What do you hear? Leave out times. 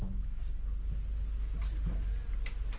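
Steady low rumble of a double-decker tour bus running, heard from the upper deck.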